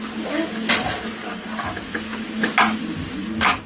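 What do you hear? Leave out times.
Metal spoon stirring ackee and chicken in a saucepan, clinking and scraping against the pot at irregular moments, about a dozen times, over a steady low hum.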